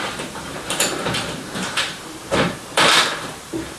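A few short knocks and scrapes of objects being handled and set down, the loudest about three quarters of the way through, with a sharp knock near the end.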